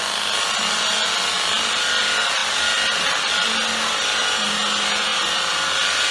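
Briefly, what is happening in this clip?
Electric dog-grooming clipper running steadily with an even buzz, shaving through a dog's heavily matted coat.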